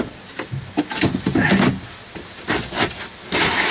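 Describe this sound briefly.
Irregular knocks, clicks and scrapes of a white panel being handled and fitted over the battery cases and bus bars inside a cramped under-seat compartment.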